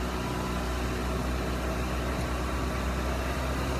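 Golf cart driving along, its motor running with a steady low drone.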